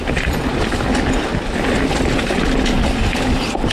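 Mountain bike rolling along a dirt flow trail: a steady rumble of tyres and bike rattle picked up by a chin-mounted action camera, with a few sharp clicks and a knock near the end.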